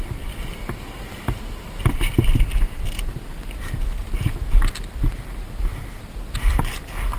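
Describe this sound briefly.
Mountain bike rolling fast down a dry dirt trail: wind rumbling on the camera microphone and tyres crunching over the dirt, with the bike rattling and knocking over bumps.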